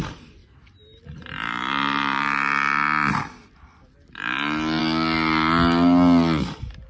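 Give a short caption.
African buffalo bull bellowing in distress while lionesses hold and bite it.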